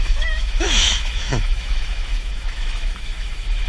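Steady low rush of water and wind as a sailboat sails along at speed, with a brief falling vocal sound about a second in.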